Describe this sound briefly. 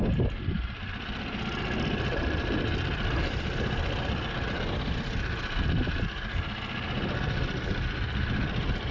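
Small outboard motor on an aluminium tinny running steadily at low speed, with wind on the microphone.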